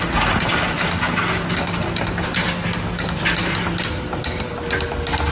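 Small balls clicking and clacking through the tracks and lift of an interactive ball-run wall: light, irregular ticks several times a second.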